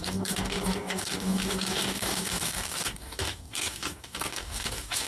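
Thin plastic treat bag crinkling and crackling in irregular bursts as it is pulled open and handled.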